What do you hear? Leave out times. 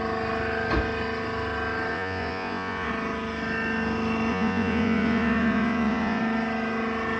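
Rice husk baler's hydraulic power unit running with a steady droning hum.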